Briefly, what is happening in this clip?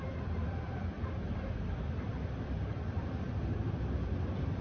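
Mercedes-Benz Citaro city bus driving.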